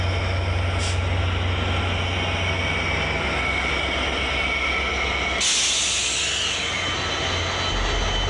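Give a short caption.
A VIA Rail passenger train of F40PH-2 diesel locomotives and LRC coaches comes to a stop.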